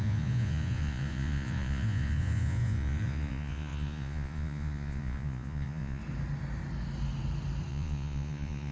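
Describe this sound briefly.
Radio-controlled model airplane flying past overhead on its landing approach.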